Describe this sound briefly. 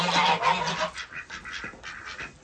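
A flock of geese honking loudly in repeated bouts of many overlapping calls, with short quieter gaps between bouts.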